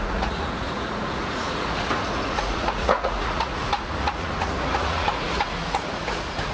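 Open-air market bustle: a steady low hum and general background noise, with a run of sharp taps and clicks, a few each second, coming irregularly.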